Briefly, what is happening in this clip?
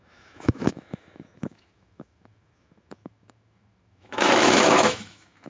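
Small clicks and knocks of toy monster trucks being handled and set in place.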